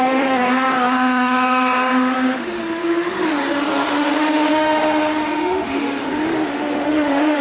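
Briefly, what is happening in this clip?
Autocross race car engines running hard, the engine note climbing and dropping again and again as the cars accelerate and back off.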